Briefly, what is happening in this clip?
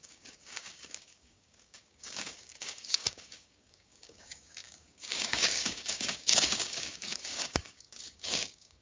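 Dry leaf litter, twigs and pine needles crackling and rustling in irregular bursts as gloved hands pick chanterelle mushrooms off the forest floor.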